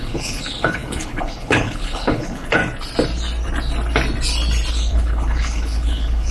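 A wooden spatula stirring a thick stew in an aluminium pot, knocking and scraping against the pot's side at irregular moments, over a low steady hum.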